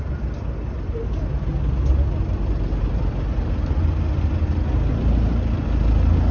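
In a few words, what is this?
road traffic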